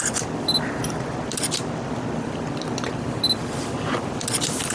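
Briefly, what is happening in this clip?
DSLR camera shutters clicking, several cameras firing single shots at irregular moments.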